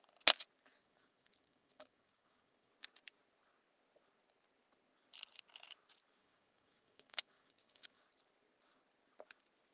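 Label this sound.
gas torch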